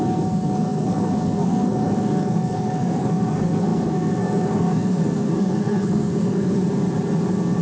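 A steady, low, engine-like mechanical drone with a few steady tones held above it.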